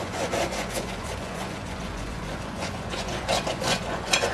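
Knife sawing through a grill-toasted tortilla burrito on a plate: a series of faint crisp scrapes and small clicks, a little louder in the last second.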